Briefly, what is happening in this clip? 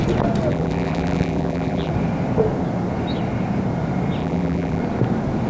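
Dogs running and scuffling on artificial turf, their paws patting in an uneven rhythm, over a steady low hum.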